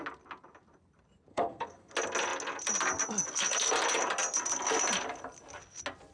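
Narrowboat's metal anchor chain paid out over the bow as the anchor is dropped. A few clinks, then a dense metallic rattle for about three seconds, thinning to scattered clinks near the end.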